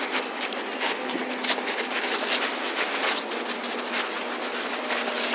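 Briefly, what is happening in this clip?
Water sprinkled lightly onto wet garden soil, falling in an irregular patter, with a faint steady insect buzz behind it.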